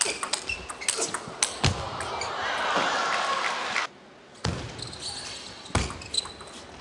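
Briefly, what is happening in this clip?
Table tennis rally: the celluloid-plastic ball clicking off the paddles and the table in an irregular run of sharp ticks, with a few heavier thumps of footwork and brief high squeaks of shoe soles on the court floor.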